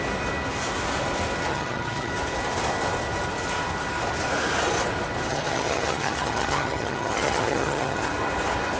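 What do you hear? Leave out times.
Freight train of tank cars rolling past: a continuous rumble of steel wheels on rail, with clickety-clack over the rail joints and thin, steady high tones above it.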